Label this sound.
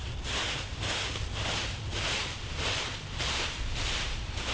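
leaf rake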